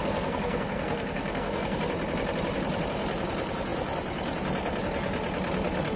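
Mahindra Jivo 245 DI 4WD mini tractor's two-cylinder diesel engine running steadily while the tractor drives along a dirt track, heard from the driver's seat.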